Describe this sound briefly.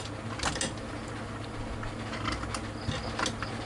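A hand screwdriver driving screws into a plastic electrical utility box.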